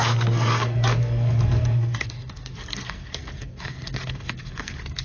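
Packaging of a small diecast toy being opened by hand: irregular crinkling, tearing and small clicks. A steady low hum runs under the first two seconds, then stops.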